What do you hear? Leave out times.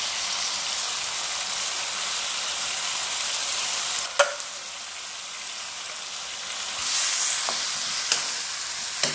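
Chopped tomatoes sizzling in oil in a wok, with a wooden spatula scraping and clicking against the pan as they are stirred.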